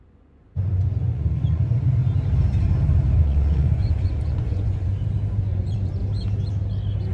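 A steady low hum starts about a second in, with faint, short, high cheeps from a young pigeon chick in the second half.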